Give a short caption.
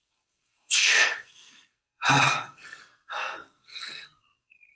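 A man's sharp, forceful breaths out, about six short hissing puffs with near-silent gaps between.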